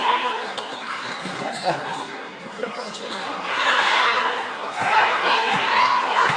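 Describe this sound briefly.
Basketball game in a large gym: a ball dribbling on the hardwood floor, with players and spectators calling out in the echoing hall.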